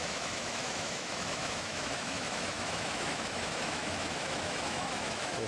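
Waterfall: water pouring down onto rocks and into a pool, a steady, loud rush of falling and splashing water.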